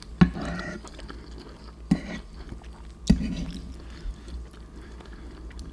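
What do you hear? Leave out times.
Close-up chewing of soft macaroni and cheese.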